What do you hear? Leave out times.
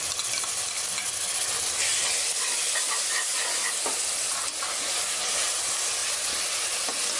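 Onions, pounded shallots and green chillies sizzling in hot ghee in an aluminium pressure cooker, with a steel spoon stirring and scraping the pan in faint scattered clicks over the steady hiss of frying.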